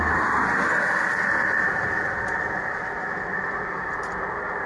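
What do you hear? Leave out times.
Steady outdoor background noise with passing vehicles.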